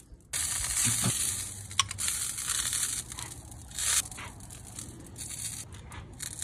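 Loud, steady sizzling starts suddenly about half a second in, as liquid is poured into a hot cast-iron skillet of barbecue sauce on a charcoal grill. A few sharp clicks sound through it.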